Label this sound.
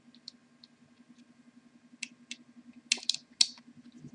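hand tools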